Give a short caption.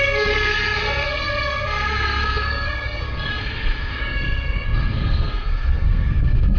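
German police two-tone siren (Martinshorn) alternating between a high and a low tone over city traffic rumble.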